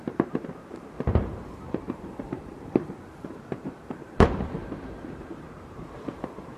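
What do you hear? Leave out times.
Distant fireworks booming.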